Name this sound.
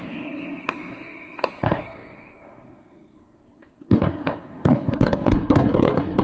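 fireworks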